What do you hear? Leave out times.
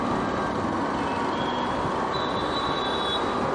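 Riding a scooter through dense city traffic: the steady run of its small engine under road and traffic noise, with short high horn beeps several times.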